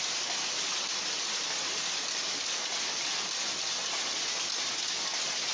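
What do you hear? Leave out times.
Power looms running: a loud, steady, dense mechanical clatter of weaving machinery, with no break or change.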